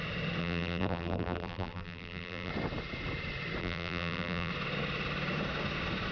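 Ducati Multistrada V4S's 1,158 cc V4 Granturismo engine running steadily at a light-load cruise in fifth gear, about 45 km/h, heard from the rider's seat with wind noise over the microphone.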